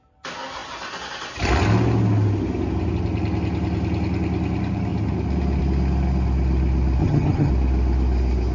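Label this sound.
car engine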